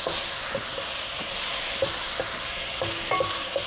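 Chopped onion sizzling softly in oil in a stainless-steel frying pan as it softens, stirred with a wooden spatula. Light knocks on the pan punctuate the sizzle, a few of them ringing briefly about three seconds in.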